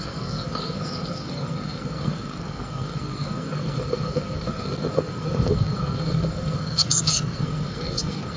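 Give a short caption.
Blue tits calling inside a nest box.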